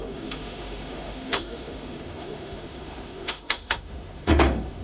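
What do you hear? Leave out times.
Metal grilling utensils clicking and clattering against a charcoal grill's grate while a swordfish steak is handled.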